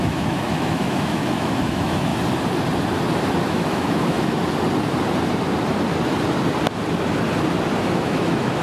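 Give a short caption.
Floodwater from a stream swollen by heavy rain rushing over a concrete weir and churning below it, a loud, steady rush of water.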